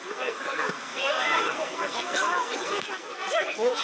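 Many overlapping children's voices calling and shouting across a youth football pitch during play, with one sharp knock about three seconds in.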